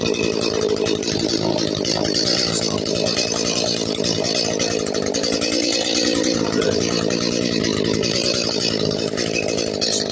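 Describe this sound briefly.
Two-stroke chainsaw running at full throttle while cutting trees.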